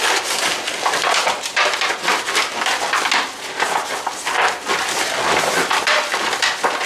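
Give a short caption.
Thin disposable aluminum foil pan crinkling and flexing as a butter wrapper is rubbed around its inside: a dense, irregular run of crackles and rustles.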